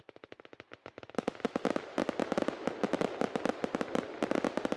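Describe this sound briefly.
Fireworks display.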